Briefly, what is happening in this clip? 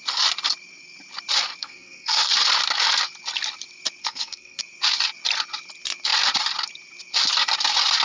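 Crabs, sea snails and octopus handled by hand in water and in a metal wok.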